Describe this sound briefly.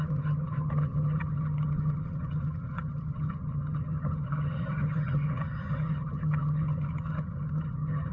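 Onboard sound of an electric Power Racing Series kart under way: a steady motor and drivetrain whine with road rumble and rattling of the chassis.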